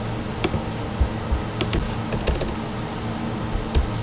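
A handful of irregular clicks of computer keyboard keys being pressed, including arrow keys, over a low steady hum.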